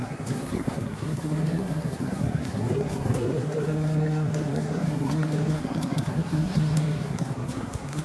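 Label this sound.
car engine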